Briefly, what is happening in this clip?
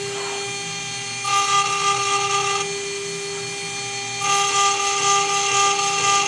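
CNC router spindle with a small engraving bit cutting into a brass plate: a steady whine made of several fixed tones.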